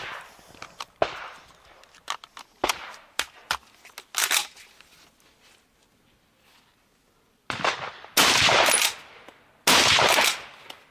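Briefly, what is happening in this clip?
Rapid rifle fire from a Beretta BRX1 straight-pull .30-06.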